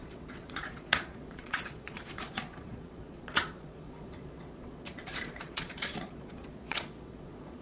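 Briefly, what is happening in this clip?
Glass clip-top jars being handled: the metal wire clasps and lids click and clink in scattered bursts.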